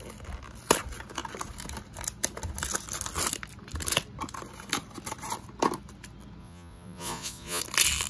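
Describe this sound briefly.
Small cardboard toy box being handled and its flaps pulled open, with scattered taps and scrapes.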